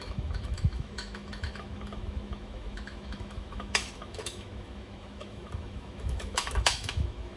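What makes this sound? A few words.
hand tool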